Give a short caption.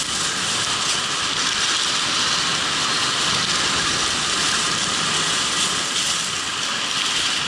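Steady rushing of wind over a helmet-mounted camera's microphone during a fast ski descent, mixed with skis sliding and scraping on packed snow.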